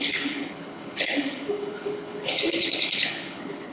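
Clicks of a computer mouse and keyboard: a single click about a third of a second in, another about a second and a quarter in, then a quick run of clicks from about two and a half seconds in.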